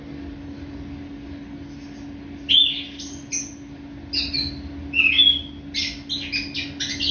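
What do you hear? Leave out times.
Caged songbird singing in three long runs of quick, varied chirps and whistles, with pauses between them. A steady low hum runs underneath.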